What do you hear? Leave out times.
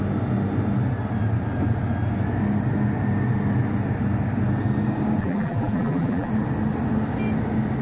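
LiuGong 4180D motor grader's diesel engine running steadily close by, its pitch shifting a little as the operator works the machine to free its blade from the loose murum soil it is stuck in.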